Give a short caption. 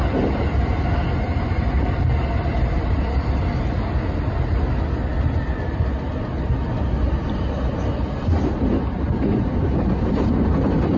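Commuter electric train heard from inside the carriage.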